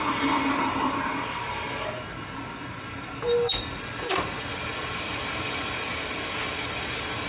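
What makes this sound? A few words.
water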